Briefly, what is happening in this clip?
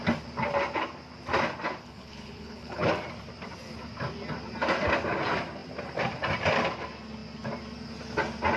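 JCB tracked excavator's diesel engine running with a steady hum as its bucket digs into a hillside, with irregular bursts of scraping and soil and rock breaking loose and sliding down the slope.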